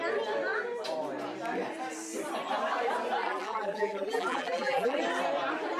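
Several people talking over one another at once: continuous overlapping conversation, with no single voice standing out.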